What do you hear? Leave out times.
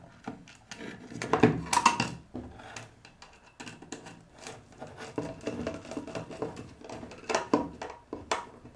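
Hands handling 3D-printed plastic parts and driving small screws with a screwdriver: scattered clicks, taps and short scraping bursts.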